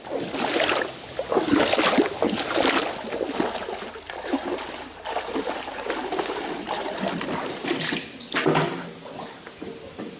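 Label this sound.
water splashing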